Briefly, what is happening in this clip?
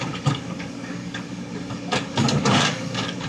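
Komatsu PC75UU mini excavator's diesel engine running steadily, with scattered sharp clanks and scrapes as the bucket works soil on the road.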